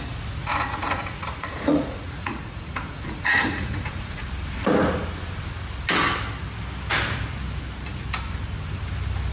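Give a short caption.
Irregular metal clinks and knocks as bolts and a steel engine-stand adapter plate are handled and fitted to a VW Beetle engine.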